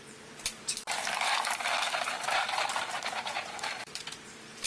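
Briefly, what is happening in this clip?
Plastic toy lawnmower rattling and clicking as it is pushed over grass and dirt.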